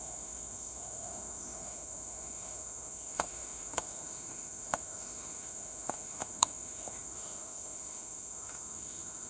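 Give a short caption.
A steady, unbroken high-pitched insect drone.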